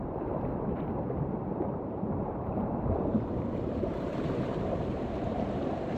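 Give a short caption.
Ocean surf washing along a rocky shore, with wind buffeting the microphone.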